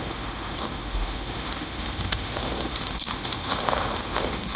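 Wooden spoon stirring beer into flour in an enamel pot, giving wet squishing and scraping as the batter is mixed, with one sharp click about three seconds in.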